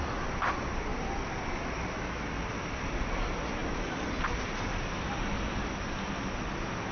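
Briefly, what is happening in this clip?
Night-time city street ambience: a steady hum of road traffic.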